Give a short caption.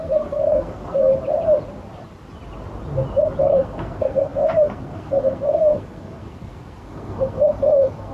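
Spotted dove cooing.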